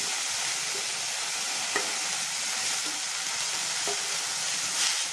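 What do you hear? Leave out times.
Washed dill and fenugreek leaves sizzling in hot oil in a metal wok, stirred with a wooden spatula that taps and scrapes the pan now and then.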